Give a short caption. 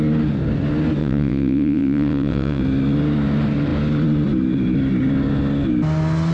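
Motor vehicle engine running at high, fairly steady revs.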